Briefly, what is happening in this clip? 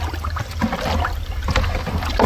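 Water sloshing and swirling as fertilizer is stirred into a barrel of water with a wooden stick.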